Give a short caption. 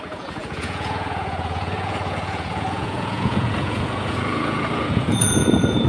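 Motorcycle engine running while riding along.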